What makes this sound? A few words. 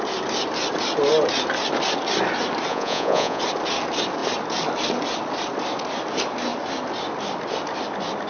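spray bottle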